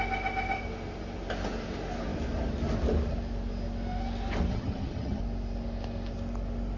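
Train door-closing chime beeping rapidly for about a second, then the sliding doors of a C151 metro train shutting with a thud about four and a half seconds in, with a lighter knock before it. A steady hum from the stationary train runs underneath.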